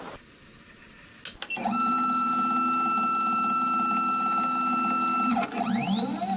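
Stepper motors of a Sainsmart 3018 PROVer mini CNC running a Z-axis height-probe move: after a click, a faint, steady whine of several pitches for about three and a half seconds that stops abruptly, then a short move whose pitch rises and falls.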